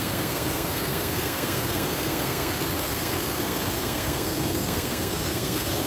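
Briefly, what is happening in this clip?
Handheld electric marble cutter with a 4-inch blade sawing along a thick stone slab: a loud, steady grinding.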